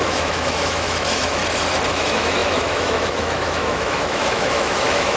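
Boat engine running steadily at trolling speed, a low drone under the rushing noise of the churning wake.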